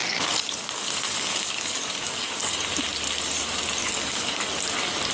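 Chopped onions sizzling in hot oil in a frying pan as they are tipped in. The sizzle is loud at first, drops suddenly under half a second in, then goes on as a steady hiss with scattered small pops.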